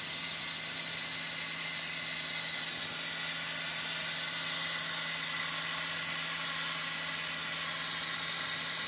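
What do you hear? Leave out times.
Sandblasting log siding: the steady, dense hiss of the blast nozzle over an engine running at a constant speed.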